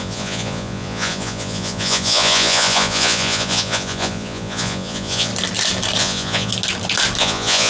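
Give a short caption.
Trading-card pack wrappers being torn open and crinkled.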